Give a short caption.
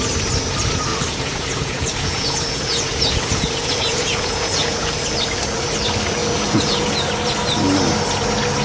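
Water trickling steadily in a small fountain pool over rocks.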